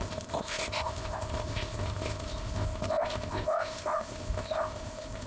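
A flock of ewes moving about in a yard pen, hooves shuffling and clicking on the ground. About halfway through come five or six short animal calls.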